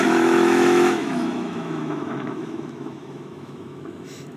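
A car's engine at full throttle, pulling hard at high, steady revs for about a second just after a gear change. Then the engine note drops away and fades as the car accelerates off from a standing-start launch.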